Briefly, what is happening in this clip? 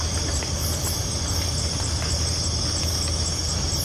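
Night chorus of crickets and other insects.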